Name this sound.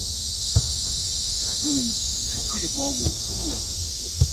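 cicada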